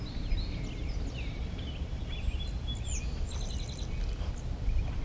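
Songbirds singing: a string of short chirps and whistled notes, with a quick trill of rapidly repeated notes a little past the middle, over a low rumble on the microphone.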